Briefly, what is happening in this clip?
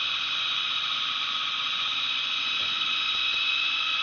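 Belt grinder running with a knife blade ground against the abrasive belt: a steady high whine with a grinding hiss.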